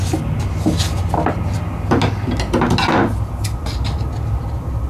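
Light taps, clicks and rubbing of craft supplies and paper being handled on a work table, the loudest tap a little past halfway through.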